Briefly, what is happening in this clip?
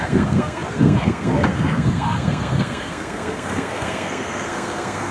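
Busy city street ambience: vehicle traffic passing and scattered crowd voices.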